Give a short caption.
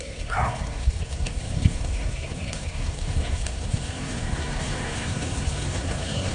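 A flock of ewes and lambs trotting past over grass.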